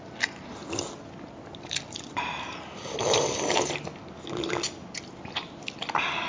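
Sinigang broth being sipped and slurped from bowls, with small mouth clicks throughout. The longer slurps come about two seconds in and again near the end.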